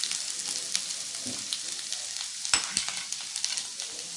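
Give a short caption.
Potato slices sizzling in hot oil in a frying pan as they are stirred with a steel spoon, half-cooked and just starting to brown. The sizzle fades gradually.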